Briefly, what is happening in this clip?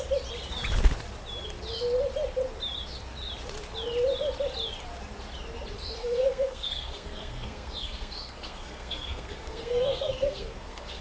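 Garden birds calling.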